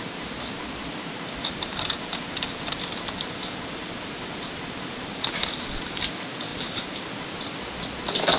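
Steady hiss with scattered light clicks and taps, and one sharper clack about eight seconds in.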